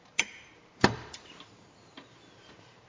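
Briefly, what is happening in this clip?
Clamshell heat press springing open after its handle is pressed down and released: a series of sharp metallic clunks and clicks from the upper platen and handle linkage.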